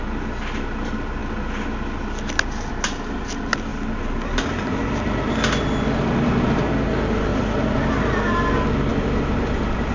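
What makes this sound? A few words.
bus engine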